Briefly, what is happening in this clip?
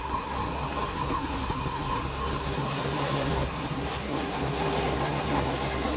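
Boat engines running steadily at cruising speed, a low constant drone, with the rush of the wake water and wind over the hull.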